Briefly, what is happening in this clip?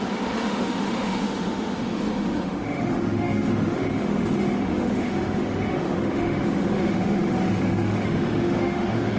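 Tobu 100 series Spacia electric limited express train passing.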